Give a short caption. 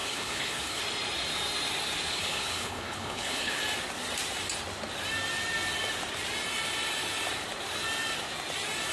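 Tigong remote-control toy excavator's small electric motors and plastic gears whirring as it drives on its tracks, swings and works its arm; a high whine starts and stops several times as different motions are run.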